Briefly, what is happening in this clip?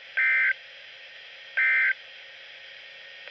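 NOAA Weather Radio SAME end-of-message data bursts, played through a weather radio's speaker.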